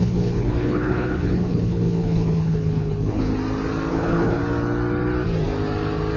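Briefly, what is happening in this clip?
Yamaha MT-07's parallel-twin engine through a full Mivv exhaust system, riding under load, its pitch stepping up and down several times as revs rise and fall.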